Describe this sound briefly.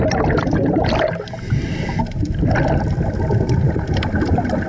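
Scuba diver breathing through a regulator underwater.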